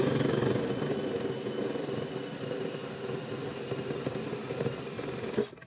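Cordless drill driving a hole saw through the sheet-steel top of an electrical enclosure, a steady cutting run that stops suddenly near the end.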